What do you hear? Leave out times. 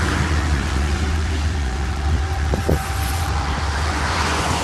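Wind buffeting a phone microphone outdoors, a steady low rumble.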